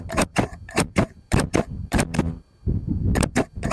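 Metal scissors snipping over and over, sharp crisp snips about three or four a second, with a short pause near the end before a quick run of snips.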